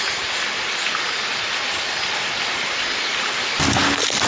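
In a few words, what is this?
ambience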